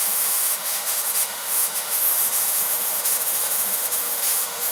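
Handheld heat gun running, a steady rush of air with a faint motor whine, blowing hot air onto fluxed battery connector terminals to clean off corrosion.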